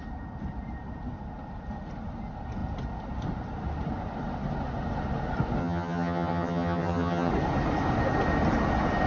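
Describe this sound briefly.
A green BR mainline diesel locomotive running past at low speed.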